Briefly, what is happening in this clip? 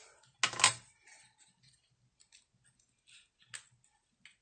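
Gold washi tape being torn off and pressed onto a plastic photo sleeve.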